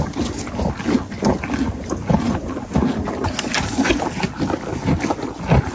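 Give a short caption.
Horses eating hay close up.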